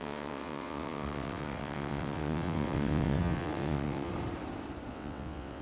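Running noise of a slow-moving motor vehicle: a steady engine hum under road and air noise, swelling louder for about a second and a half around the middle.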